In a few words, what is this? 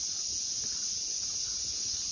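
crow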